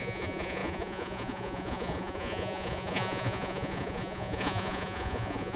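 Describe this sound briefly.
Badminton rackets striking a shuttlecock in a rally.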